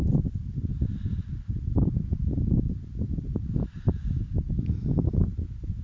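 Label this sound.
microphone noise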